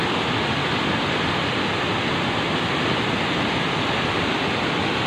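Waterfall in flood, muddy floodwater pouring over the falls and a weir into a churning torrent: a loud, steady rush of water.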